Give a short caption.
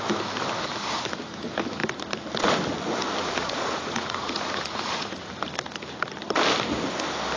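Steady rushing and churning of aerated water in a ski water-jump pool.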